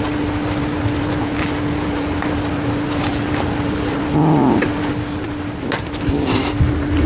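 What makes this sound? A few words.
cat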